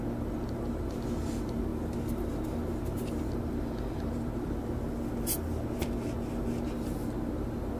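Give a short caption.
Steady mechanical room hum with a low held tone, under a few light taps of a cup being pressed down through rolled biscuit dough onto a wooden board.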